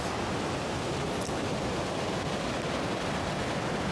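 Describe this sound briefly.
Sea surf breaking and washing over a rocky granite shore: a steady, continuous rush of water.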